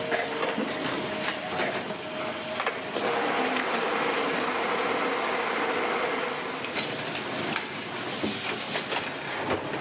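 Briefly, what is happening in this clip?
Paper-tube rolling machinery running: a steady mechanical whir with a low hum and scattered knocks, its sound shifting several times.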